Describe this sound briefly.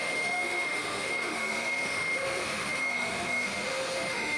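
1989 Kirby G4 Tech Drive upright vacuum cleaner running steadily over carpet, its motor giving a constant high whine.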